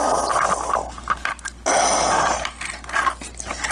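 Plastic toy excavator being worked by hand, its bucket scraping and clicking: two scrapes of under a second each, one at the start and one about two seconds in, with small clicks and knocks between.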